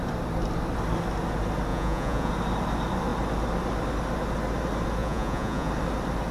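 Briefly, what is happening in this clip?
Semi truck on the move, heard from inside the cab: a steady diesel engine drone under road and tyre noise.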